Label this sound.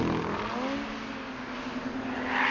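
race car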